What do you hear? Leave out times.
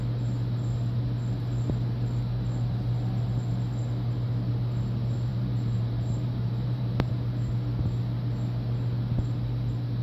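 Steady low hum at an even level, with a few faint clicks and taps as a cat pounces and bats about on a tile floor.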